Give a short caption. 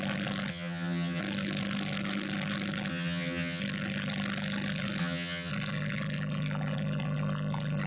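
Light aircraft's engine and propeller droning steadily in flight, heard from inside the cockpit, with a steady hum and a rush of airflow noise.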